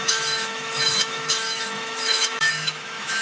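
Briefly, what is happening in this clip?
Jointer-planer with an electric motor, its cutterhead planing a flat along a round log: rapid, irregular chattering knife bites over the machine's steady whine.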